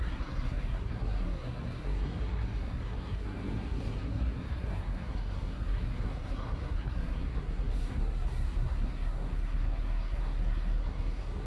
平安公園, Da’an Dist., Taipei City - in the Park
in the Park
Taipei City, Taiwan, 28 July